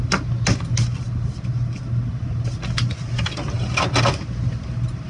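A few scattered sharp clicks and taps over a steady low hum, with a small cluster of clicks about four seconds in.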